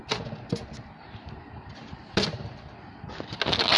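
Handling noise from the recording device: a few sharp knocks, then, from about three seconds in, dense crackling and rubbing as it is picked up and moved.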